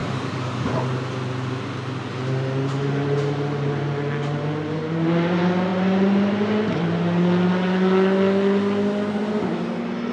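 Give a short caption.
Citroën C3 R5 rally car's 1.6-litre turbocharged four-cylinder engine accelerating through the gears, its pitch climbing and dropping back at each of several upshifts.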